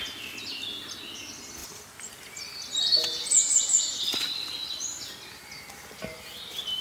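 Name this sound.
bird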